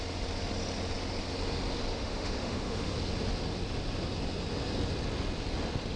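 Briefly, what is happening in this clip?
TVS Apache RTR 200 4V's single-cylinder engine running steadily at highway cruising speed, under heavy wind rush on the microphone.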